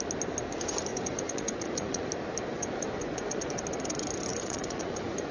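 Spinning reel's drag clicking rapidly and unevenly as a hooked fish pulls line off against it; the angler takes the fish for a pike.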